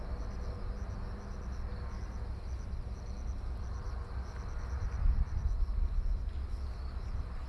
蘭陽大橋, Yilan County - Trains traveling through
Traffic Sound, Trains traveling through
Sony PCM D50+ Soundman OKM II
Wujie Township, 五結堤防道路, July 2014